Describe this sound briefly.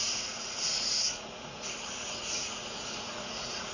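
Belt grinder running with a coarse 80-grit belt over a slack section, as a knife handle scale is pressed against it in repeated passes.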